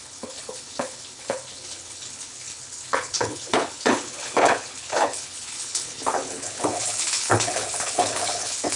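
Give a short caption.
Chopped red onion sizzling in hot oil in a nonstick frying pan, with short knocks as it is pushed in and stirred with a wooden spatula.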